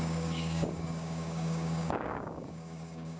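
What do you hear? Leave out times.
Loud, steady machine noise: a low, unchanging drone with several overtones that holds its pitch throughout, with a few brief knocks heard over it.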